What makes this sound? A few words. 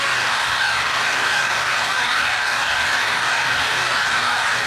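motorcycle engine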